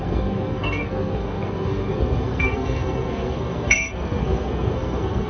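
Light metallic clinks of a steel flange plate and its screws being fitted against a machining center's spindle flange face, three short ringing clinks with the loudest about three and a half seconds in. Under them runs a steady machine-room hum.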